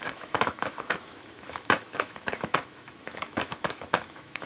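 Tarot cards being shuffled and handled: an irregular run of sharp clicks and snaps, a few each second.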